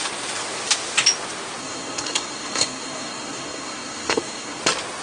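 Scattered sharp clicks and ticks, about eight in all and irregularly spaced, over a faint steady hiss. The two loudest come near the end, and there is no rumble of thunder.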